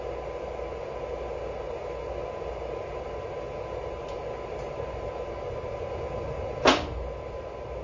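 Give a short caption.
Steady mechanical hum.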